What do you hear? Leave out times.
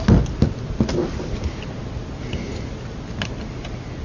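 Hands handling a small plastic power-supply enclosure and the parts inside it.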